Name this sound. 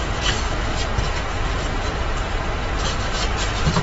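paper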